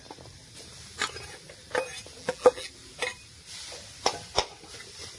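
Metal spatula knocking and scraping against a metal kadai as grated coconut is stirred in it, a dozen or so sharp clicks and scrapes over a soft hiss.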